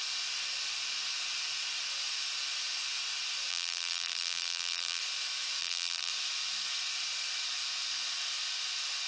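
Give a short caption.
Milling machine spindle running with an end mill cutting a pocket in a metal plate: a steady high-pitched whine and hiss that holds unchanged throughout.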